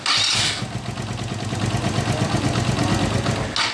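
Suzuki GS150 SE's single-cylinder four-stroke engine starting with a loud burst about a quarter-second in, then running at idle with a steady rapid beat. A second short burst comes near the end. The engine is run to check the newly fitted tachometer cable.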